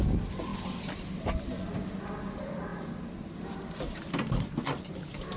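A few sharp knocks and bumps against a car's door and body over a low background, the loudest about four and a half seconds in, with another just after.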